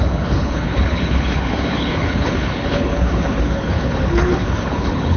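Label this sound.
subway train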